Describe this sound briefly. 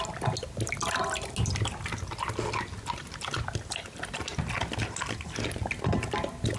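A dog eating cereal from a stainless steel bowl.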